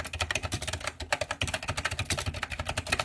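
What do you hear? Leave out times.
iMagic G Keyboard II Echo plunger keyboard being typed on fast and without letup, a dense run of key clacks. The typing breaks off briefly a few times.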